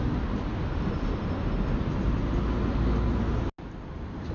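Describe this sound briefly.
City-centre road traffic: diesel buses and cars passing and pulling away, engines rumbling steadily.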